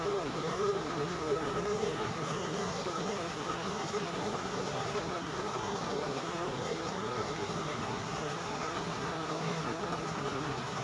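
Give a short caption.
Loud, steady din of marine diesel engines running in a ship's engine room, with a steady hum over the noise.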